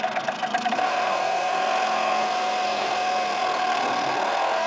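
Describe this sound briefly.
Vespa PX scooter's two-stroke single-cylinder engine under way.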